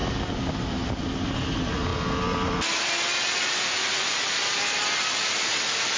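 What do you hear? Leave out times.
Ducati Panigale V4 Speciale's V4 engine running hard at road speed, heard from on board, its pitch rising and falling.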